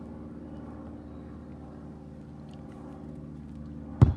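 A single sharp thump about four seconds in as a football is kicked by a sock-covered foot, over a steady low hum.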